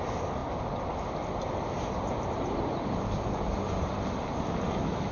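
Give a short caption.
Outdoor garden ambience: a steady low rumble.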